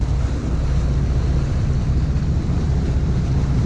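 Sportfishing boat's engines running with a steady low drone, under a wash of wind and water noise.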